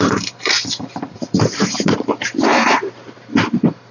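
Cardboard trading-card boxes being handled and moved: a string of knocks and clicks with short scraping rustles, and one longer scrape about three seconds in.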